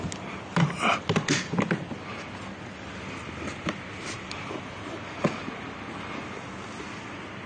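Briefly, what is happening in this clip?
Hard plastic pet carrier being handled: a series of sharp knocks and clicks from its plastic shell and grille door.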